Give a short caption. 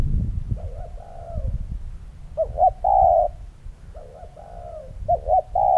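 Spotted doves cooing.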